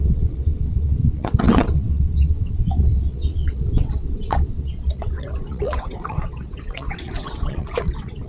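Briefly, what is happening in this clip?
Kayak paddle strokes.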